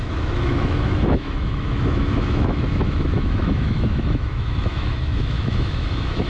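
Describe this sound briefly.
Motorcycle under way on a sandy dirt track: the engine runs steadily, with heavy wind noise on the microphone.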